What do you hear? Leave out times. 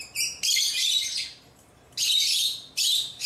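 Lovebirds chirping.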